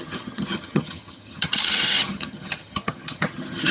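Plastic control handle of an Echo SRM-22GES string trimmer being prised apart by hand: a few small clicks and a short, bright rattling clatter of hard small parts about two seconds in.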